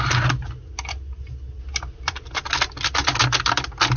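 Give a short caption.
Hard plastic parts of a Tobot transforming toy car clicking, snapping and rattling as they are folded by hand from car into robot: a busy, irregular run of small clicks and knocks.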